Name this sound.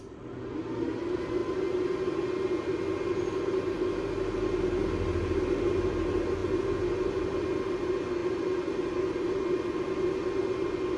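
induction heater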